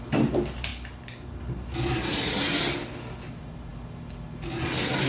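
Cardboard being scraped along a fold line: a few light knocks and clicks, then two long scraping strokes about a second each, the second near the end.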